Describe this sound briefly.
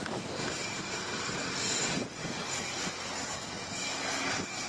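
Steady mechanical running noise, like an engine or machine, with no clear change throughout.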